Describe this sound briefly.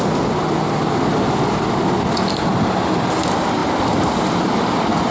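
Large drum fan running.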